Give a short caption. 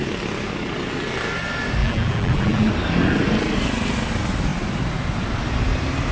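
City road traffic.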